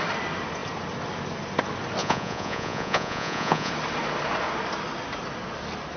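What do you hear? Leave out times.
Steady background hiss and rumble.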